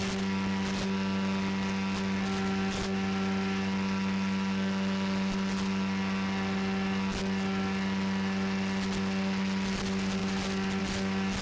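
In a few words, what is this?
RC paramotor motor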